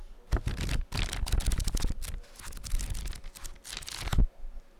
Sound effects > Other
Flipping through a book
Flipping through pages of a book fast.